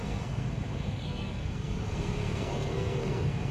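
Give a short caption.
Steady low engine rumble.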